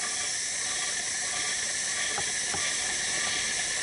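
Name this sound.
insects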